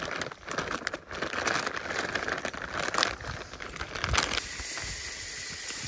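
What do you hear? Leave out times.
Plastic sack of vermiculite crinkling and crackling as it is handled.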